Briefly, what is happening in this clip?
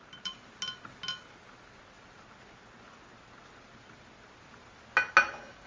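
Small metallic clinks from a steel axe head and tools being handled on metal.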